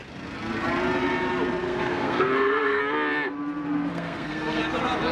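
Cattle mooing: one long, drawn-out moo beginning about half a second in and lasting about three seconds, followed by further lowing near the end.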